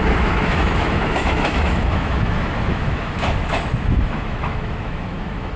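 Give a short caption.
A diesel multiple-unit passenger train passes close by, its engine running and its wheels clacking over the rail joints.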